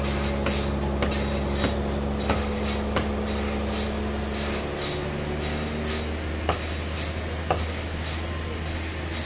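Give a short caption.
Steady low drone of a running engine or motor.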